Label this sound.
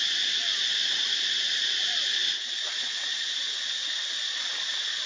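insects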